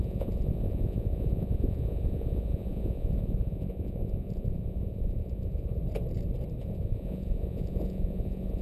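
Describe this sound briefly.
Open-top sports car driving, heard from inside the open cabin: a steady low rumble of engine and road noise.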